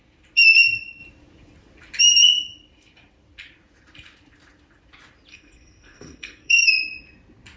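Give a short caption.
A conure giving four short, loud whistled calls, each a clear note that falls slightly in pitch, with soft chirps and clicks between them.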